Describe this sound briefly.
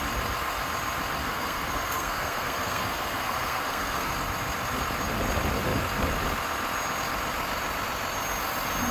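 Iveco Stralis truck's diesel engine running steadily to drive the hydraulics of its truck-mounted loader crane as the crane unfolds, with the level swelling briefly a couple of times.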